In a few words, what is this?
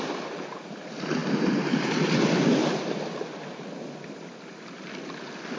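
waves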